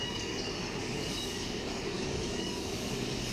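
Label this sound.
train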